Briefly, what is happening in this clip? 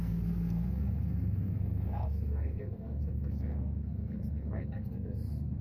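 Boat motor running steadily while under way, with wind noise on the microphone.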